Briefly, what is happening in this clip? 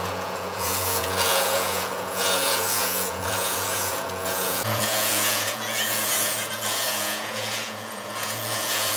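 Brake shoe grinding machine running: a steady motor hum under a harsh, rasping grinding noise as brake shoes on a chain conveyor have their friction linings ground.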